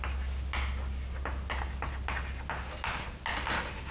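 Chalk writing on a blackboard: about a dozen sharp, irregular taps and short scrapes as letters are written.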